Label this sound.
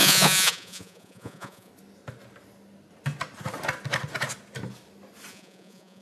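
drill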